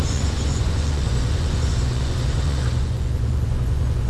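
Cessna 182 Skylane's Continental O-470 six-cylinder engine and propeller running at low power while taxiing after the run-up: a steady low drone with no change.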